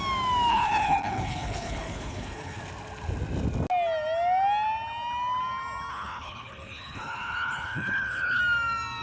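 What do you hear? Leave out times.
Fire engine sirens passing.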